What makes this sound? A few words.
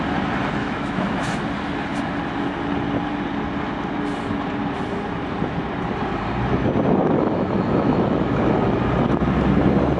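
truck engine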